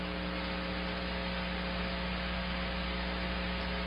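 Steady electrical mains hum with a faint hiss underneath, unchanging throughout.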